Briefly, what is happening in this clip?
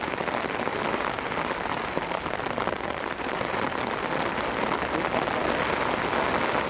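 Steady rain falling.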